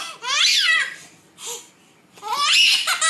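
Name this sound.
baby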